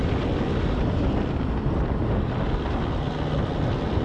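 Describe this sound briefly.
Semi truck's diesel engine and road noise while driving, a loud steady drone.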